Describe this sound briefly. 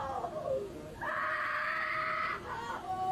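Repeated high-pitched screaming.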